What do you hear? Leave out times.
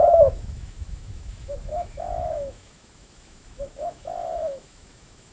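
A dove cooing in repeated short phrases of low notes.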